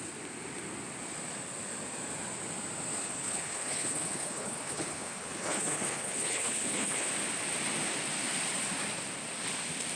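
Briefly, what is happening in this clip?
Ocean surf washing over and around shoreline rocks.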